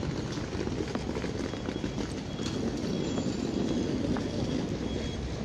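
Footsteps of someone walking on a paved path, under a steady rumble of wind and handling noise on a phone microphone carried by the walker.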